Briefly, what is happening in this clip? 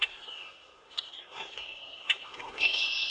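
Common grackles calling in a near-constant high chatter, with a few short, sharp rustles among the calls.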